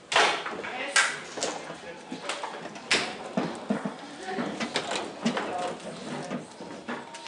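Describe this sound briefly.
Foosball played on a Rosengart table: the hard ball struck by the rod figures and banging off the table walls.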